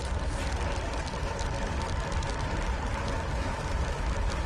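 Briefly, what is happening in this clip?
Bicycle riding along a paved path: a steady low rumble of tyres on the surface and air rushing past the handlebar microphone, with a faint steady tone throughout. A few sharp clicks from the bike rattling over bumps are scattered through the ride.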